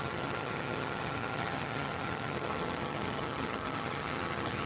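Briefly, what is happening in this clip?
Ford 5.0 (302) V8 running at a raised idle during the EEC-IV cylinder balance test, with its fuel injectors cut one at a time. The exhaust note is uneven with one cylinder dead, what a misfire sounds like. The note shifts slightly a few times as the test moves from one injector to the next.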